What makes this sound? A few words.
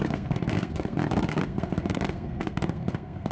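fireworks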